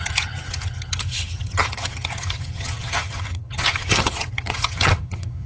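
A small folded sheet of paper being unfolded by hand, crinkling and rustling, with a cluster of sharper, louder crackles in the last two seconds.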